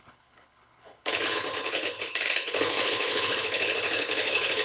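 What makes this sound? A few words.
alarm clock bell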